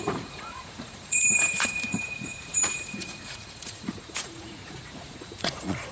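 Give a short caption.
Farmyard sounds.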